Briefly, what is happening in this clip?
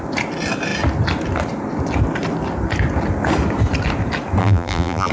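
Close-miked mouth sounds of a person eating fish head soup.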